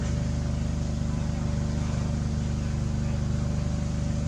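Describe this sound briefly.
A steady low motor drone, like an engine running at constant speed.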